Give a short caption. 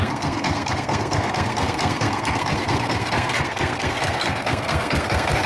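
Single-cylinder diesel engine of a two-wheel power tiller running with a fast, even chugging beat.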